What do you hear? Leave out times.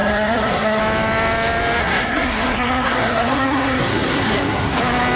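Open-wheel formula race car's engine heard onboard at full throttle.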